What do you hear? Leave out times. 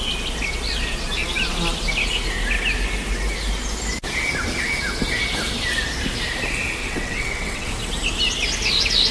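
Birds singing outdoors.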